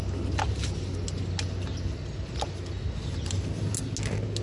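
Light clicks and taps of parts being handled as a new intake Vanos solenoid is fitted into the engine, over a steady low hum.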